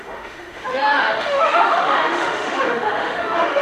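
Many voices talking at once in a dense, continuous chatter that swells up about a second in.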